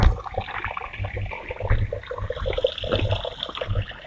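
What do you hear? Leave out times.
A small stream of shallow water trickling along a narrow earth channel, with irregular low thumps and scuffs from walking along the path beside it.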